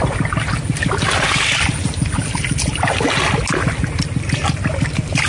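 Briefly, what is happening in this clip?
Shallow muddy water sloshing and splashing in irregular bursts, stirred by people wading and working in it, over a steady low rumble.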